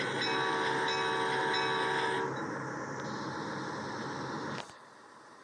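Train horn blowing a steady chord of several tones over the rumble of a moving train. The horn stops about two and a half seconds in, and the rumble runs on until it cuts off with a click over four and a half seconds in.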